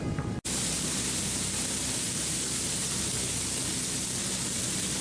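Meat fillets sizzling steadily on a hot griddle, starting abruptly under a second in after a brief moment of crowd noise.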